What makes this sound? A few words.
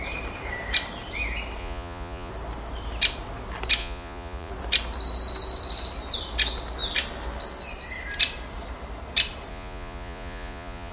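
bird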